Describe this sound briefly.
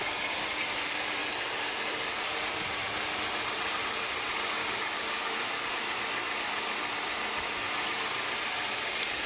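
The Toyota Corolla's 1.8-litre four-cylinder engine idling steadily, heard from outside the car.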